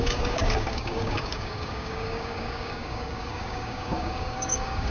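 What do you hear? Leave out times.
Golf cart rolling slowly along a paved street.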